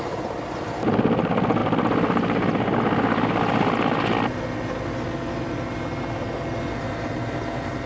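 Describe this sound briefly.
Mi-8AMTSh helicopter hovering, its turbine engines and main rotor running steadily. The sound switches abruptly several times between a quieter steady hum with a whine, heard from inside the open cabin, and a louder rushing noise in the rotor downwash on the ground below.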